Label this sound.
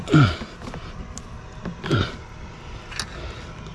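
PVC conduit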